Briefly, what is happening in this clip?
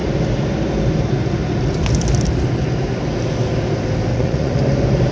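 A car's engine and tyre noise heard from inside the cabin while driving in city traffic: a steady low rumble.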